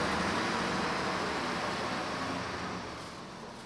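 A motor vehicle passing on the street, a loud rush of engine and road noise that fades steadily as it moves away.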